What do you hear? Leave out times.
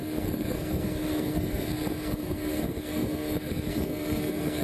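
Outboard motor running steadily at speed, pushing a small aluminium skiff, over a rushing noise of wind and water.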